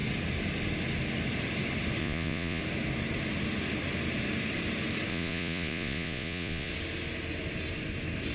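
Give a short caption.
Rice combine harvester running steadily as it cuts and threshes standing rice, a continuous engine drone with machinery noise over it.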